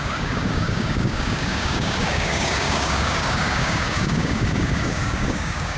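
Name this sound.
siren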